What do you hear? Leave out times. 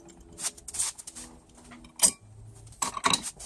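A Bosch brake lathe spinning down after being switched off.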